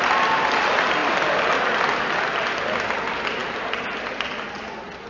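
An audience applauding, with scattered voices from the crowd. The applause dies away gradually toward the end.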